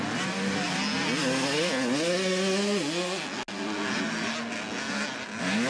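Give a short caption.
Several motocross bike engines revving hard on the track, their pitch climbing and falling again and again as riders accelerate, shift and back off, with engines overlapping as they pass.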